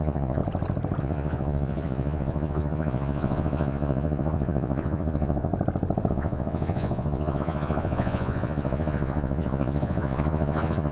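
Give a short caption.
A boat engine running steadily with a low, even drone.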